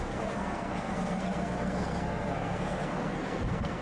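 A vehicle engine running steadily in street traffic, with a faint steady whine above the low drone. A few low thumps near the end.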